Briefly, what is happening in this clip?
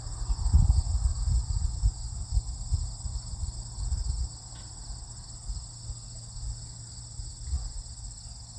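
Field insects chirring steadily in a high, unbroken drone.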